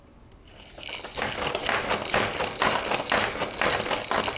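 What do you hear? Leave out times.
Plastic baby activity center rattling and clicking as a baby bounces in it and slaps at its toys.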